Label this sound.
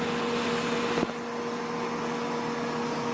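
car engine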